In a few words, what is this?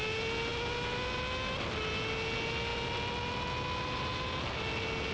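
motorcycle exhaust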